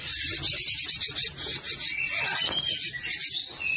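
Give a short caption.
Cinereous tit (gelatik batu) calling.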